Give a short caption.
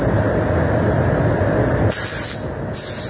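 SATA RP spray gun spraying clear coat at about 2 bar: a steady high hiss of air and atomised paint.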